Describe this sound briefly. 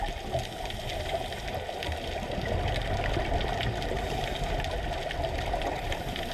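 A scuba diver's breathing through a regulator, heard underwater.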